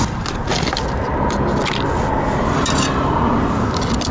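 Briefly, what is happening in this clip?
Water heating in a pan on a portable butane cartridge stove: a steady hiss with scattered small clicks.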